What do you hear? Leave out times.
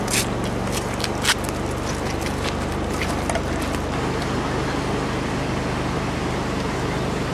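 Steady low hum of an idling diesel train engine under a constant rushing noise.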